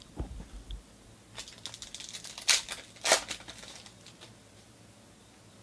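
A foil trading-card pack being torn open by hand: the wrapper crinkles and rips, with two sharp tears about two and a half and three seconds in. A few low thumps of handling come just before.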